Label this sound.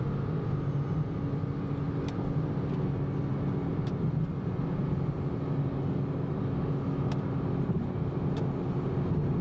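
car engine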